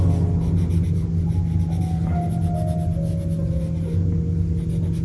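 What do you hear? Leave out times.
Pencil scratching on sketchbook paper in many quick, repeated strokes as a portrait face is shaded, over a steady low hum and faint sustained tones.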